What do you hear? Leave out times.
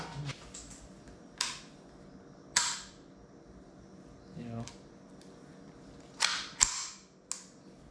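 Sharp metallic clicks from a Ruger 10/22's bolt and trigger being worked by hand, the rifle freshly fitted with a BX trigger: about a dozen separate clicks at irregular intervals, some in quick pairs.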